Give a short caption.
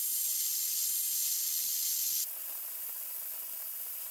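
Handheld 700 W fiber laser welder running a wire-fed weld on 1 mm mild steel under nitrogen shielding gas.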